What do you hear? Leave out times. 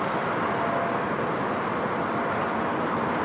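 Distant city traffic: a steady, even hum of road noise over a city at night.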